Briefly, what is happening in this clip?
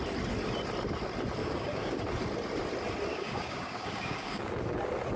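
Steady running noise of a BharatBenz bus at highway speed, heard from inside the front cabin: engine drone mixed with tyre and wind noise.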